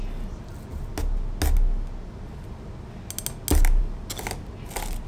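Large kitchen knife knocking and pressing into the hard rind of a whole spaghetti squash on a thin plastic cutting mat: scattered clicks and dull thumps, the heaviest about three and a half seconds in, the blade making little headway in the tough rind.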